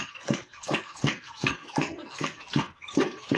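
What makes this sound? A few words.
dog eating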